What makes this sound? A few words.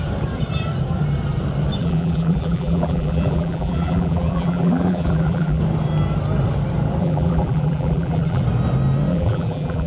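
car horn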